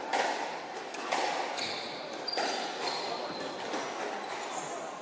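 Squash rally: the ball smacking off rackets and the court walls about once a second, with short high shoe squeaks on the court floor between the hits.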